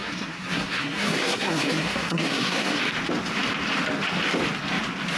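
Steady rustling and scraping noise with a few faint clicks, from hands working at the alternator's positive-terminal nut in the engine bay.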